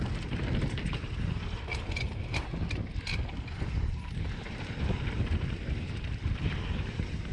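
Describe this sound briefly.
Wind buffeting the microphone and knobby tyres rolling fast over a dirt trail as a mountain bike descends, with scattered sharp clicks and knocks from the bike going over bumps.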